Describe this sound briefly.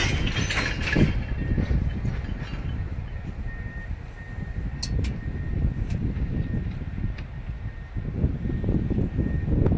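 CSX freight train of tank cars rolling past: a steady low rumble with the clicking and clanking of cars and wheels.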